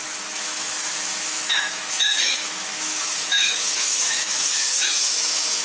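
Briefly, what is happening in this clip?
Water flash-boiling on a hot teppanyaki griddle around king prawns, a loud steady hissing sizzle that eases into frying.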